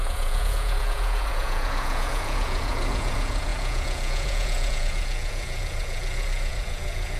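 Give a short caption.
Renault 9's 1397 cc carburettor engine idling steadily just after starting.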